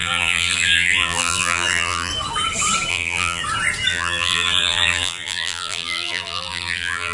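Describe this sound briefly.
Several caged white-rumped shamas (murai batu) singing against each other at once: loud, overlapping whistles, gliding notes and rapid trilled volleys.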